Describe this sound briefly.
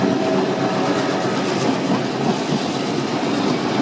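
Passenger train of heritage carriages rolling past at close range, the wheels clicking steadily over the rail joints.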